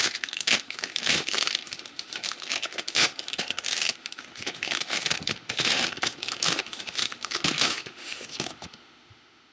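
Package wrapping being crinkled and torn open by hand close to the microphone, a dense run of crackles and rustles that stops abruptly near the end.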